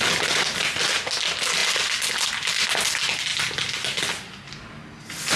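Coffee beans being ground for an 8-gram espresso dose: a dense, crunchy crackle for about four seconds that dies away, then a single click near the end.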